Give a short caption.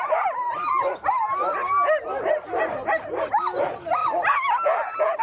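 Many sled dogs barking and yelping at once, a dense din of overlapping calls with no break.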